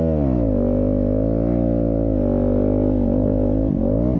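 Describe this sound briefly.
Dirt bike engine running hard on a motocross course, its pitch swinging as the throttle opens and closes.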